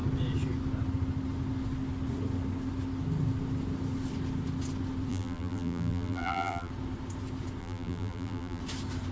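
Volvo Carrus city bus heard from inside, its engine and drivetrain running with a steady low drone and hum. A short high-pitched sound cuts in once, about six and a half seconds in.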